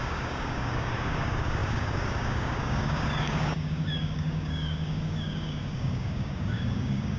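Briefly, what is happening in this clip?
Heavy surf breaking on rocks, a steady rushing wash.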